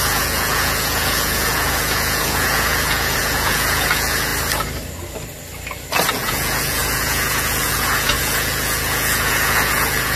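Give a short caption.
Pressure washer engine running steadily, driving the hydrojet attachment used to flush out gutters.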